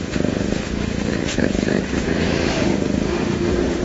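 A tabby-and-white kitten purring steadily while being stroked, with short breaks between breaths about once a second.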